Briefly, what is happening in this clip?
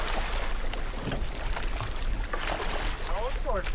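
Wind buffeting the microphone over water splashing and sloshing against a boat's hull.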